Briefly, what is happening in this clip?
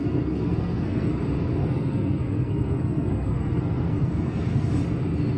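A loud, steady deep rumbling drone from the show's soundtrack, played over the venue's loudspeakers.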